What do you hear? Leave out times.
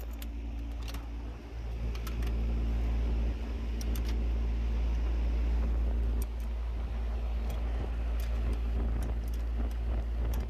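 Steady low hum of running refrigeration machinery, with light metallic clicks of a wrench on the fan motor's mounting bolts.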